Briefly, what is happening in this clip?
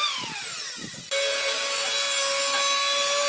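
Electric hand planer cutting along the edge of a wooden board. Its motor whine rises and falls as it is started and let off a couple of times.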